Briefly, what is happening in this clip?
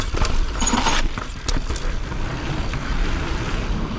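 Propain Spindrift enduro mountain bike descending a rough trail: wind rumbling on the helmet camera's microphone over the tyres on dirt and roots.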